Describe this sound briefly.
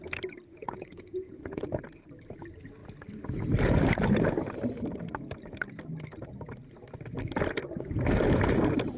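Scuba diver exhaling through a regulator underwater.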